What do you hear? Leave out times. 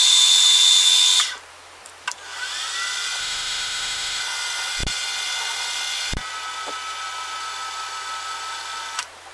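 Bench milling machine spindle whining steadily while an end mill cuts aluminium.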